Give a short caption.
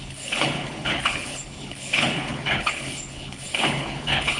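Automatic paper lunch box forming machine running.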